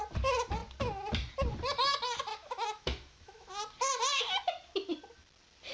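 A baby laughing hard in rapid runs of short bursts, with a brief lull about five seconds in.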